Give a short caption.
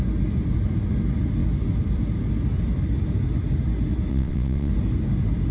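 Steady low rumble of Boeing 737-800 cabin noise, airflow over the fuselage and the engines running, heard from a window seat during the descent to land.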